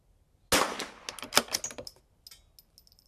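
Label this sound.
rifle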